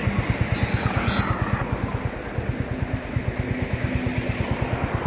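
Motor scooter riding along a road, its engine and road noise heard as an even low throb of about eight pulses a second.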